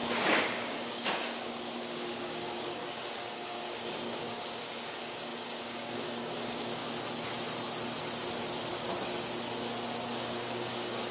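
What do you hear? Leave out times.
Steady hum and hiss of industrial machinery running in a large plant building.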